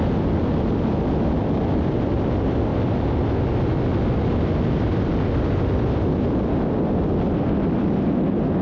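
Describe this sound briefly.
Sport motorcycles at high speed: a steady rush of wind over the helmet or bike-mounted microphone buries the engines.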